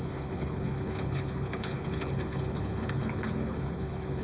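Light, irregular clicks and ticks of fingers handling thin wires and LED leads against a plastic model kit hull, over a steady low hum.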